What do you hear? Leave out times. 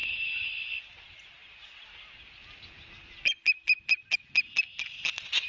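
Osprey alarm calling. First comes one held, high whistled note.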